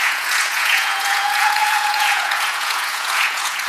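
A large audience applauding, many hands clapping together at once. A thin steady tone sounds for about a second and a half partway through.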